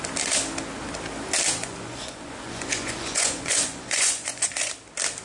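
ShengShou Legend 3x3 speed cube being turned by hand, its plastic layers clacking with each turn. The clicks come singly at first, then in a quicker run of turns from about three seconds in.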